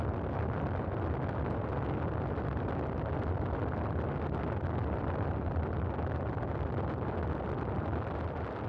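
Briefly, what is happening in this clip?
Steady noise of heavy multi-lane highway traffic, with cars and vans passing continuously and their tyres and engines blending into one even rush.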